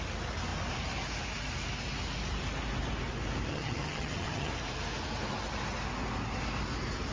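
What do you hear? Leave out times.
Steady outdoor rushing noise with a heavy low rumble, even and unbroken, with no clear single event standing out.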